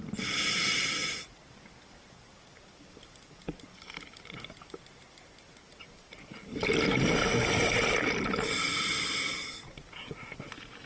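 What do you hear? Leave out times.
Scuba diver breathing through a regulator underwater, faint, two breaths.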